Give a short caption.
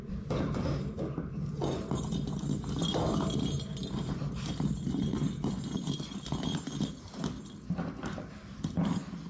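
A Labrador retriever puppy moving right against the microphone: scattered knocks, thumps and rustling on a fleece blanket, uneven in loudness, over a steady low hum.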